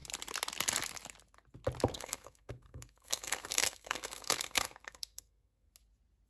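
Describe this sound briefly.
Plastic soap wrappers crinkling and tearing as they are pulled open and peeled off bars of soap, in bursts with short pauses between them. A few soft knocks come in between the bursts.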